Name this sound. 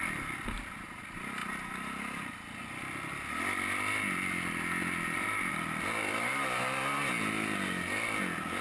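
dirt bike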